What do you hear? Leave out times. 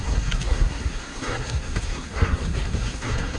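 Mountain bike descending a rough dirt singletrack: a continuous low rumble of tyres and wind, with frequent knocks and rattles as the bike jolts over roots and bumps.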